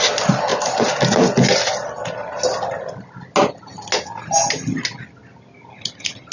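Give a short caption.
Rustling of a dried nori sheet as it is pressed and rubbed by hand onto a fish fillet on an enamel plate, with many light clicks and taps against the plate.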